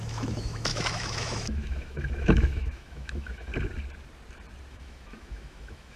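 Choppy water and wind around a plastic fishing kayak, with a few knocks and one heavier thump about two seconds in.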